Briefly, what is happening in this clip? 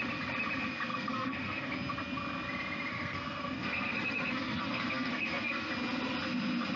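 Two Trees SK1 CoreXY 3D printer printing at high speed: its motors whine in short, quickly changing pitches as the print head darts about, over the steady hum of the print-head cooling fan. The sound is not very loud.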